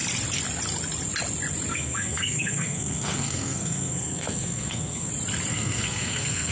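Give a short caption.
Riverside ambience: a steady high-pitched insect drone, with birds chirping now and then and a few faint clicks.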